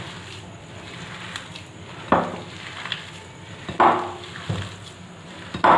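A hand mashing and mixing spiced potato filling in a glass bowl, with three sharp knocks roughly two seconds apart as the hand presses the mash against the bowl.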